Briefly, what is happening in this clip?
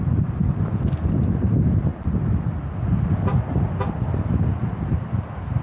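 Uneven low rumble of a handheld phone microphone carried outdoors while walking: wind and handling noise over distant road traffic, with a few faint light clinks.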